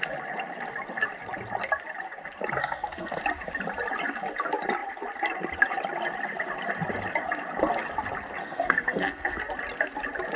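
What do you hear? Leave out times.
Underwater sound on a scuba dive: a steady crackling wash of water noise.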